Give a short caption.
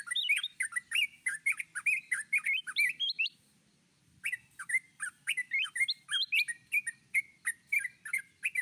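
Bird-lure recording of yellow-vented bulbuls (trucukan) mixed with kutilang emas bulbuls, a busy chatter of short, quick chirping notes.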